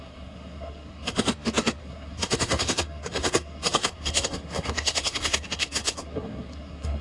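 Ratchet wrench clicking in several quick bursts of rapid clicks as bolts on a Harken roller furling drum are worked, over a steady low hum.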